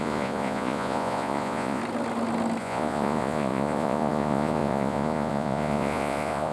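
Vintage Fordson tractor's engine running steadily as the tractor drives past at close range and moves away, with an even, unchanging engine note.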